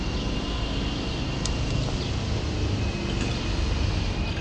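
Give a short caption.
City street traffic ambience.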